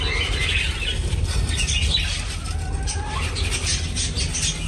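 Budgerigars flapping their wings in a flurry as the flock flies off, a commotion of wings with scattered chirps. They are nervous and quick to take flight.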